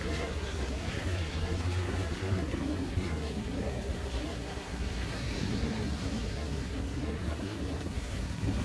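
Steady low rumble of city road traffic, with a faint engine hum from vehicles passing close by.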